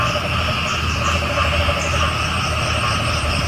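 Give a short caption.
A dense, continuous chorus of frogs calling in a flooded rice paddy.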